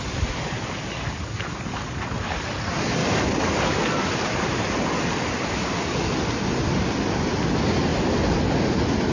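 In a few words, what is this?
ocean waves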